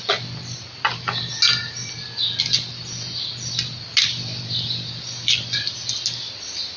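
Irregular small clicks and plastic-bag crinkles from hands picking through and peeling small ingredients, over a low steady hum that stops about six seconds in.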